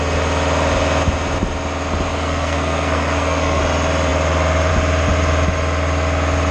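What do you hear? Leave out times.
Schwing BPA750 trailer concrete pump's engine starting up.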